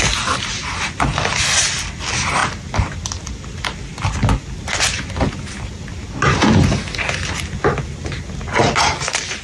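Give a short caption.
Paper and stationery being handled for a scrapbook journal: irregular soft rustles, scrapes and light taps, with a handful of sharper clicks and knocks spread through.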